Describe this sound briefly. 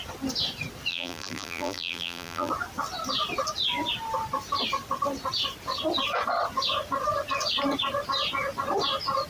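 Romanian pheasant chicks peeping.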